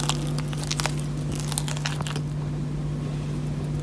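Metal fork stirring soft mashed potatoes in a bowl: faint squishes and light scrapes for the first two seconds or so, over a low steady hum.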